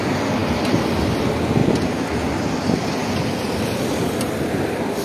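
Steady street traffic noise from cars driving on a busy road, with wind rumbling and buffeting on the moving phone microphone.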